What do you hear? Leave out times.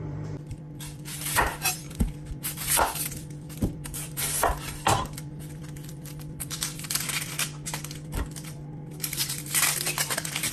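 Chef's knife cutting a red onion on a wooden cutting board: a few sharp knife strikes on the board.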